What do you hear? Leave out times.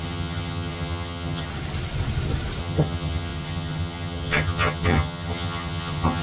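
Onion-tomato masala sizzling gently in oil in a nonstick pan on low heat.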